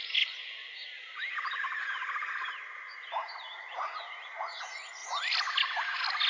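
Several birds chirping and calling, with sharp short notes and groups of quick rising sweeps, over a steady faint high drone.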